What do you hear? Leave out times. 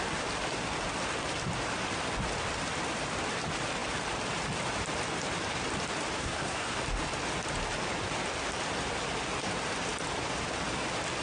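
Steady rain falling, with scattered close drip ticks and a few louder low thuds.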